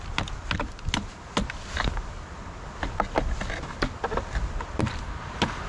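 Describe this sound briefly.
Hammer blows on wood, splitting the sides off a branch.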